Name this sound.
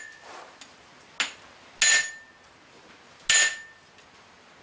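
hammer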